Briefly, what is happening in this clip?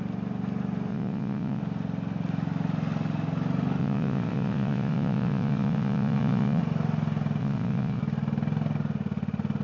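Honda ATV engine running under heavy load as the quad pushes through a muddy forest stream.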